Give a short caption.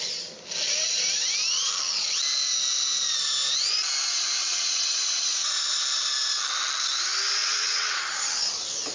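A handheld power grinder works the slot of a steel folding-shovel hinge bracket held in a vise, with a high whine that rises and falls in pitch as it bears on the metal.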